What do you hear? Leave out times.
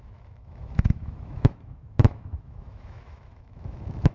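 Aerial firework shells bursting.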